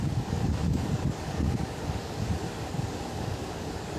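Low, uneven rumbling background noise on the narrator's microphone, steady in level with soft irregular bumps and a faint hiss above.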